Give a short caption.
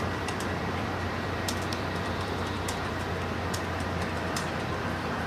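Cabin running noise of an N700-series Shinkansen travelling at speed: a steady low rumble and rush of air, with a few faint sharp clicks.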